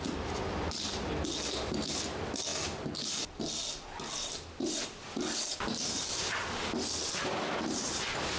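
Hand scraper scraping white disinfectant powder across a wood-grain floor in short repeated strokes, roughly two a second, as the powder is lifted off a body-fluid stain.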